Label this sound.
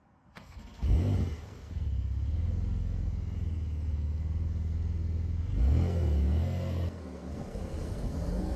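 sports car engine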